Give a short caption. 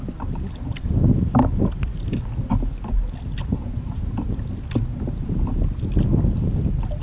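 Wooden kayak under way: water lapping and gurgling along the hull.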